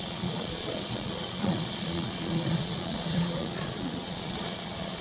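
Steady hiss of steam escaping from a standing steam locomotive, GWR King class No. 6023 King Edward II.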